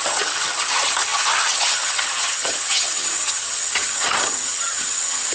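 Scattered knocks and footsteps as plastic gear boxes and a cooler are carried and set down on a wooden deck, the loudest knock about four seconds in. Under it runs a steady high-pitched insect drone.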